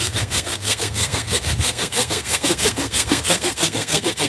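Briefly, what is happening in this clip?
Hand pruning saw cutting through an orange-tree branch in quick back-and-forth strokes.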